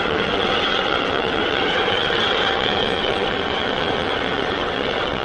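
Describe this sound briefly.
Steady engine drone with a rushing hiss over a low hum, from the big container ship and its assisting tugboats working close by.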